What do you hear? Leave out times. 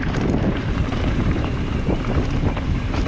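Wind buffeting the microphone of a camera riding on a mountain bike, over the rattle and knock of the bike on rough dirt trail.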